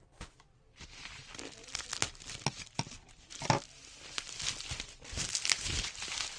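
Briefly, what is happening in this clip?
Bubble wrap crinkling and rustling as a parcel is unwrapped by hand, with tearing sounds and scissors snipping through the plastic. Sharp clicks and knocks come in between.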